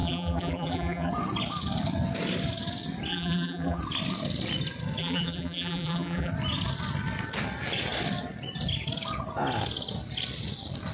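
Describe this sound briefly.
Small birds chirping over and over in short, high, falling calls, over the rustle of leafy plants and a few soft bumps.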